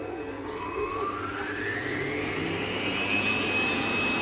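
Electric mixer starting up to beat eggs and sugar: its motor whine rises in pitch over about two and a half seconds, then holds steady.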